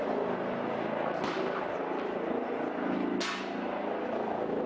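Continuous drone of a helicopter overhead over loud street noise, broken by two sudden sharp bangs, about one and a half seconds in and about three and a half seconds in. The second bang has a short hissing tail.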